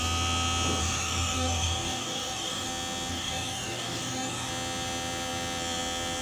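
Small DC motor of a homemade bottle mini blender running unloaded, spinning its three blades in the empty bottle on a test run: a steady high whine that winds down in pitch and stops near the end as the power is cut.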